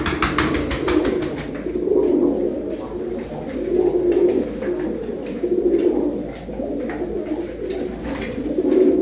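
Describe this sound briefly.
A flock of Iraqi fancy pigeons cooing, many birds calling over one another in a continuous, swelling low murmur of coos.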